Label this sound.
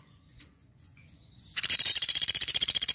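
woodpecker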